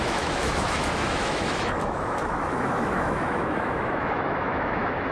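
Loud, steady rushing of a fast meltwater stream tumbling over logs and rocks close to the microphone. About one and a half seconds in, the hiss abruptly loses its top end and leaves a duller, lower rush.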